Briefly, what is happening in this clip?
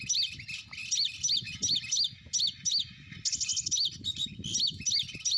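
Recorded call of the sogon (little spiderhunter, 'sogok ontong') played from an MP3 speaker as a lure: a fast, unbroken run of high chirps repeated at an even rhythm.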